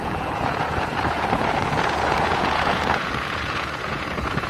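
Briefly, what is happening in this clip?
Wind buffeting the microphone of a vehicle moving at highway speed, over a steady rumble of road and engine noise.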